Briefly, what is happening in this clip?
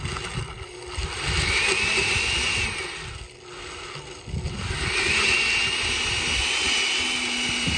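Countertop blender on its margarita setting, puréeing a thick mole mixture of chiles, plantain, bread and chicken stock. The motor runs in three bursts, a high whine over the churning.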